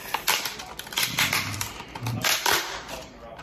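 Clear plastic blister packaging crackling and snapping as it is pried open by hand: a string of sharp, irregular cracks, several close together near the middle.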